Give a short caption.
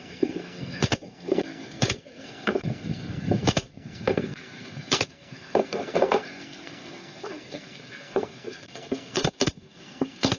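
Brad nailer firing nails into the corners of a pine frame.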